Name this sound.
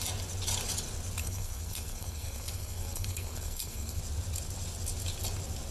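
budgie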